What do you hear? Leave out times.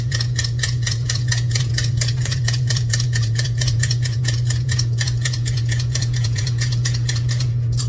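Potatoes being peeled by hand.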